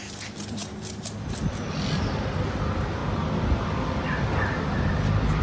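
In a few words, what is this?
dog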